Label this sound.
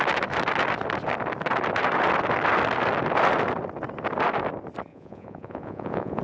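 wind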